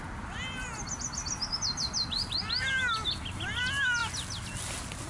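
Siamese cat meowing three times, each call rising and falling in pitch, the last two louder. Behind it a songbird sings a fast run of high notes that step down in pitch.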